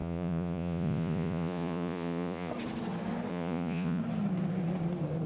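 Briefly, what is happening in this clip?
Rallycross Super Car engines at full race pace, several cars running close together through a corner.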